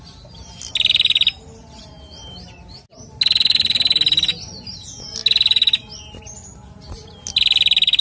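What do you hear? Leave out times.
Male prenjak, a small songbird, calling over and over.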